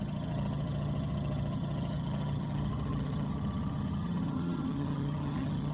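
Westinghouse portable generator's small gasoline engine running just after a pull start and warming up from cold. It runs at a steady speed, then wavers up and down for a moment about four and a half seconds in before settling again.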